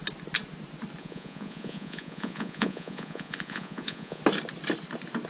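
Hitachi electric drill's chuck being turned by hand to clamp a plastic cleaning rod, with irregular small clicks and scrapes from the chuck sleeve and jaws. The drill motor is not running.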